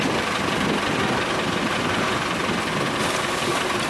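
Farm tractor engine running steadily while it reverses a boat trailer down a ramp into the water.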